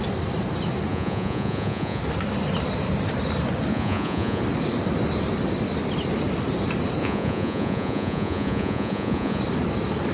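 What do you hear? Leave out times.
Night insects chirring steadily in a high ringing band, over a constant low rushing noise.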